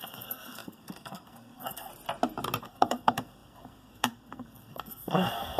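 A screwdriver clicking and clinking against a chainsaw's metal bumper spikes and housing while the spikes are prised into place. The clicks are light and irregular, with a longer scraping stretch about five seconds in.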